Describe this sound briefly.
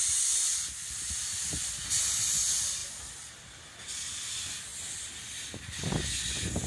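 Small narrow-gauge steam locomotive letting off steam in repeated loud hisses.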